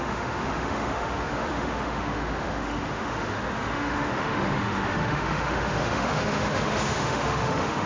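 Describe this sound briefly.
Road traffic on a city street.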